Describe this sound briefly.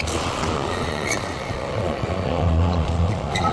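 Badminton rally.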